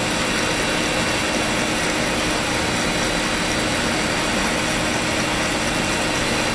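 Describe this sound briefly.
Steady, even hiss with a faint hum underneath and nothing else happening: the background noise of the recording.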